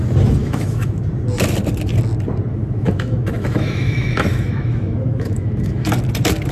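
Belongings being handled and packed up: a scattering of light clicks and knocks from objects being picked up and set down, over a steady low hum.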